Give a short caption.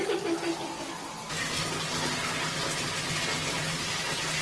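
Tap water running steadily into a bathtub, filling it.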